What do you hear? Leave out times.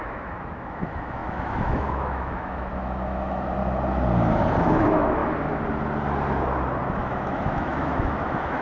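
City road traffic: cars passing with engine hum and tyre noise.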